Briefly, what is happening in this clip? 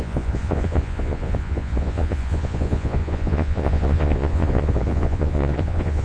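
Strong gusty wind buffeting the microphone: a loud, continuous low rumble broken by many crackling gusts.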